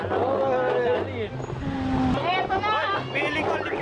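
People talking over a steady low hum, with a short steady tone about two seconds in.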